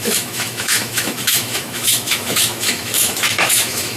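Hand-twisted spice grinder grinding seasoning, a string of short scratchy grinding strokes at about two a second.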